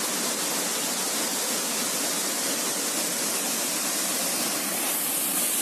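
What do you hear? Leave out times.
Sirki waterfall in monsoon flow: a steady, loud rush of falling water.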